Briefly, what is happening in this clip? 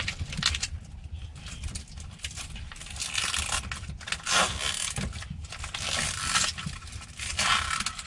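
Plastic film being peeled and torn off an instant-rice tray, with packaging crinkling and rustling, over a low steady hum.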